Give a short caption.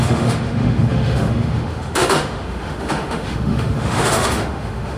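Street ambience on a rain-wet city sidewalk: a low traffic rumble.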